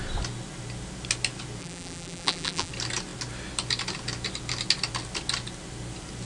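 Typing on a computer keyboard: an irregular run of key clicks starting about a second in, over a steady low electrical hum.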